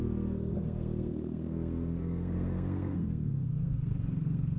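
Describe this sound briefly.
Motorcycle engine running as the bike is ridden.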